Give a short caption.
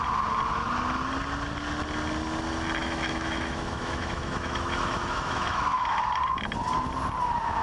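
Holden VY One Tonner's engine revving hard.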